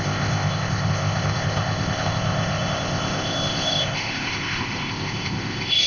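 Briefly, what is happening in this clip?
Tracked rice combine harvester running steadily with a low engine hum as it cuts and threshes.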